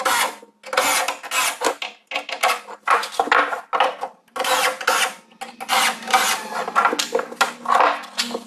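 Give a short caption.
Larch boards being handled and fitted: repeated wooden knocks, clatter and rubbing.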